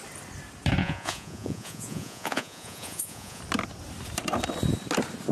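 Steel trays and plates clinking and clanking as they are handled and set down: a string of sharp metallic knocks, the loudest with a brief ring about half a second in.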